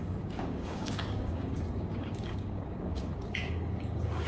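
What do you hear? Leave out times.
A person eating instant noodles close to the microphone.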